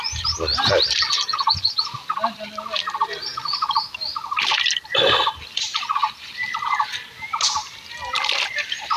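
Birds calling in a quick, evenly repeated series of short notes, with a few sharp clicks and slaps from the cast net and fish being handled.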